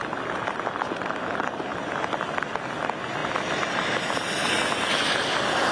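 Rain falling on a street, with the hiss of car tyres on the wet road growing louder in the last couple of seconds as cars approach.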